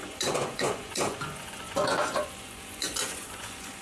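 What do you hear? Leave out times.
Oil sizzling steadily in a kadai as pastries deep-fry, with a metal skimmer scraping and clinking against the pan at irregular moments as the pieces are turned and lifted out.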